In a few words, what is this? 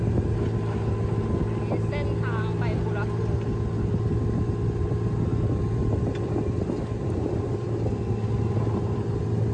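buggy engine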